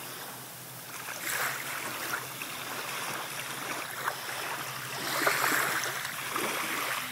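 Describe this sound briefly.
Small waves of a calm sea washing onto the beach.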